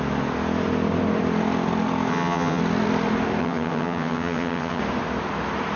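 Road traffic: a motor vehicle's engine hum grows louder, is loudest about two seconds in, then fades as it passes, over a steady background of traffic noise.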